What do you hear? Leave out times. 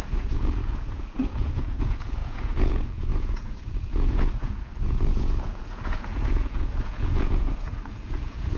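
Wind buffeting a mountain bike's action-camera microphone as the bike rolls fast over a dirt trail, with tyre rumble and scattered clicks and rattles from the bike over the bumps.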